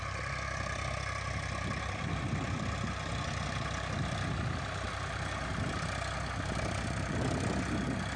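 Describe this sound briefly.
Eicher tractor's diesel engine running steadily under load while it pulls a seed drill, growing slowly louder as the tractor draws nearer.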